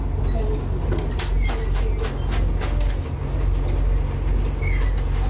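Steady low machine hum with scattered light clicks.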